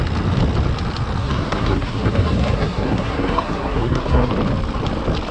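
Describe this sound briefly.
Wind rushing over a chest-mounted action camera's microphone as an electric mountain bike rolls along a gravel and stone track, with a constant crunching and rattling of tyres and bike over the stones.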